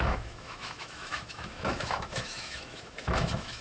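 Hard plastic clunks and knocks as a Mr. Heater Little Buddy propane heater is twisted onto a 1 lb propane cylinder and handled: three sharper knocks about a second and a half apart, with smaller clicks between.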